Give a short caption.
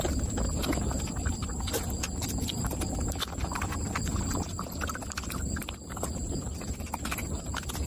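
Close-miked chewing and lip-smacking of mutton curry eaten by hand in big bites: a rapid, uneven run of wet smacks and clicks over a steady low hum.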